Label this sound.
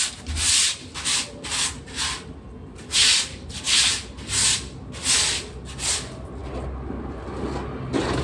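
broom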